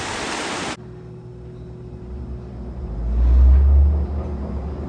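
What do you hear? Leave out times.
Shallow surf washing around bare feet and waves breaking on a sandy beach.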